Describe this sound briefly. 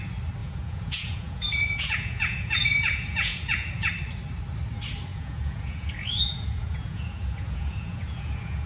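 Birds calling.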